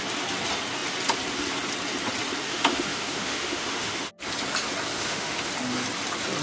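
Steady rain falling, an even hiss with a couple of sharp ticks; the sound drops out for an instant about four seconds in.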